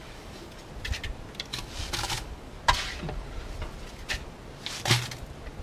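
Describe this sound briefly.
A hand tool scraping and knocking inside the steel drum of a stopped Harbor Freight electric cement mixer.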